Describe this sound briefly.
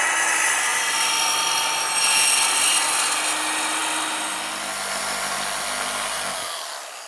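Power saw cutting 3/4-inch pre-finished plywood for cabinet sides.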